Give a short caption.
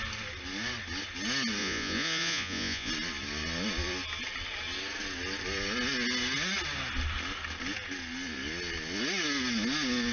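A 100 cc dirt bike engine being ridden hard, its pitch rising and falling over and over with each twist of the throttle and change of gear.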